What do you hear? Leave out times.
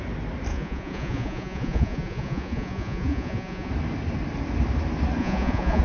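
Low-floor light-rail tram running close past on street track.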